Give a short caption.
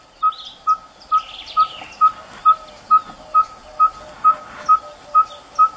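Red-fronted tinkerbird calling.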